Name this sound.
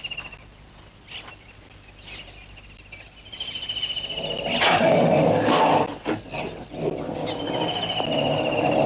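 tiger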